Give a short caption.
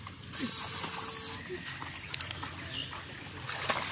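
Muddy shallow water sloshing and splashing as people wade through it, with a few sharp knocks. A steady high-pitched tone sounds over it in three stretches, starting and stopping abruptly.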